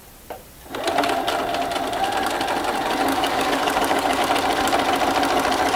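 Bernina sewing machine stitching a diagonal corner-to-corner seam through quilting cotton, starting about half a second in, running steadily for about five seconds and stopping abruptly near the end. A couple of faint clicks come before it starts.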